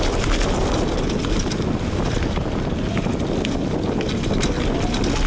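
Wind buffeting the microphone of an action camera on a mountain bike riding fast down a dirt forest trail, over the steady rumble of knobby tyres on the ground. Scattered clicks and rattles from the bike come through the noise.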